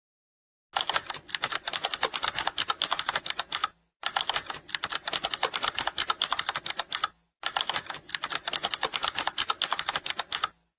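Rapid computer-keyboard typing, fast keystrokes in three long runs of about three seconds each with brief pauses between them, and a short fourth run near the end. It begins about a second in.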